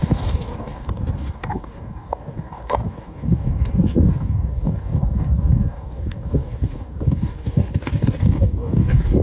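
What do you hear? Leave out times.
Horses' hooves thudding irregularly on a sand arena surface as horses canter past close by, with a few sharper knocks among the dull beats.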